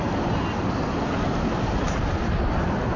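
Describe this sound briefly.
Steady city street ambience, mostly the low, even rush of road traffic, with no single event standing out.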